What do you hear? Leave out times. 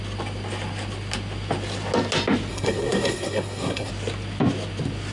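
Sharp clicks and knocks of the levers and clamp parts on a Parkside portable metal band saw being worked by hand.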